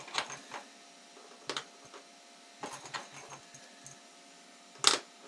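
Galvanized 3.5-inch steel nails clicking and clinking against each other as they are laid onto the stack one by one: a scattering of light metallic clicks, with one louder clink about four and a half seconds in.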